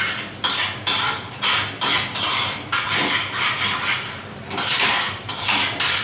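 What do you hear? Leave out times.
A utensil scraping and clinking against a pan in quick, irregular strokes as a sauce thickened with cornflour is stirred.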